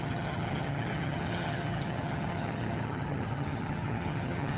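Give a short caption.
Tractor diesel engine running steadily under load as it drives a bund ridger that forms a mud ridge along a flooded paddy field. The low, even engine hum holds throughout.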